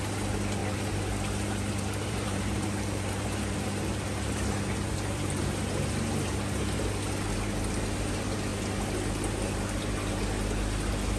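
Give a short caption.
Aquarium water pouring and trickling steadily, over a constant low hum.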